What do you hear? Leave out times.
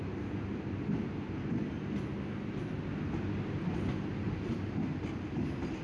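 Passenger train coaches rolling past a station platform: a steady low rumble with irregular sharp clicks as the wheels pass over rail joints.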